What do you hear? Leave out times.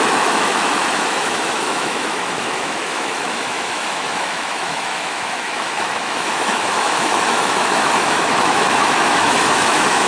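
Ocean surf breaking and washing over a shore of dark rounded pebbles, a continuous rush of water that swells louder and eases off as each set of waves comes in.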